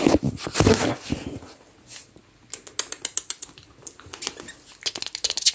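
Knocks and fabric rustling in the first second and a half, then a run of light, quick clicks and scratches as a whippet puppy moves about on a fleece blanket.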